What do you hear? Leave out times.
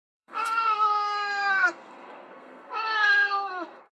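Recorded domestic cat meows played from a phone sound app.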